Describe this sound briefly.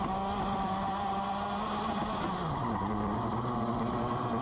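Vortex ROK GP 125cc two-stroke kart engine at racing speed. Its note climbs on the straights and drops when the driver lifts for the corners.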